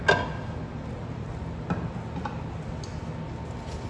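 A few light clicks and knocks of metal tongs against a stainless steel pan as a cooked flank steak is lifted out and set on a wooden cutting board. The sharpest click comes about a third of a second in, and the rest are fainter and spread out, over a low steady hum.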